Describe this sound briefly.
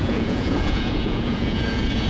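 Double-stack container train's well cars passing close: steel wheels rolling on the rails in a steady loud rumble, with thin high ringing tones from the wheels over it.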